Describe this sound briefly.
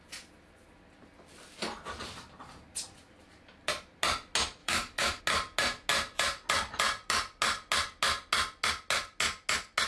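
Hammer blows on a metal sheet clamped in a bench vise.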